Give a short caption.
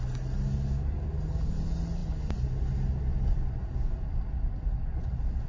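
Low rumble of a car's engine and road noise heard from inside the cabin as the car drives along.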